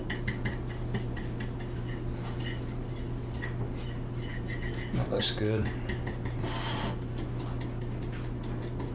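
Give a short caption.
Small metal wire whisk stirring a dry spice rub in a ceramic bowl, its wires ticking and scraping against the bowl in quick repeated strokes.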